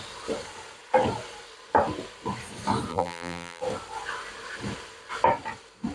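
Stirring beef and potato chunks in a stainless steel pot: irregular scrapes and knocks of the spoon against the pot, over a light frying sizzle.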